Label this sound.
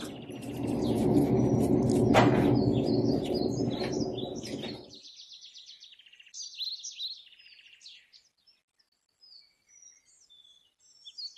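frying fish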